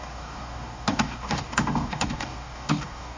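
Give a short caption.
Computer keyboard being typed on in short bursts of keystrokes with brief pauses between them, over a faint steady low hum.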